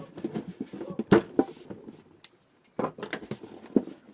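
A metal colored-pencil tin being handled: a series of sharp clicks and knocks of the tin and its lid, with rubbing and sliding noises between them.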